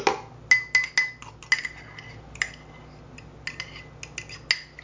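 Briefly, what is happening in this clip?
Metal kitchen utensil clinking against a small ceramic cup as melted butter is scraped out of it into a measuring jug.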